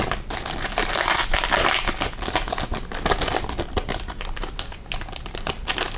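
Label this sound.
foil wrapper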